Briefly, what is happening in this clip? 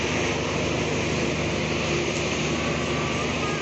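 Steady drone of a standing diesel passenger train: a low engine hum with a strong hiss above it, holding an even level.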